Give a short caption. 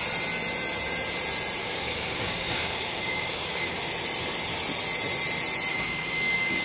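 Gas-liquid mixing pump running steadily: a high electric-motor whine over water splashing from its outlet pipe into a tub, the water coming out milky with fine air bubbles.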